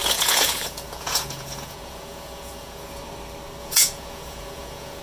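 Clear plastic bag crinkling as a folding knife is unwrapped, then quiet handling. About three and a half seconds in comes a single sharp click as the knife is handled.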